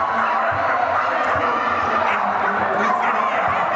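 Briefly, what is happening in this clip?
A dog barking and yipping over the steady chatter of many people in a large hall.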